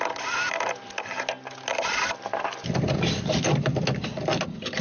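Cordless drill-driver running for nearly three seconds, backing out a foot-plate screw on an electric unicycle. Then come clicks and scraping of a hand screwdriver and metal parts being handled.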